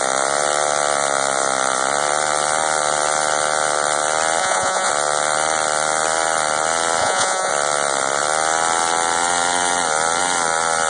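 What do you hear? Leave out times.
Ram Tools Deluxe RC-18D two-stroke chainsaw running at full throttle with its 3/4-pitch chain cutting through a maple log.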